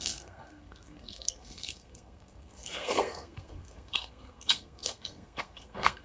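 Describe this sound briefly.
Close-miked sounds of a man eating rice and curry by hand: chewing and lip smacks with many short clicks, and fingers mixing rice on a steel plate, with a few louder moments.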